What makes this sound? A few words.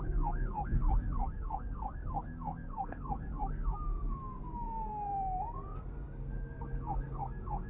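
siren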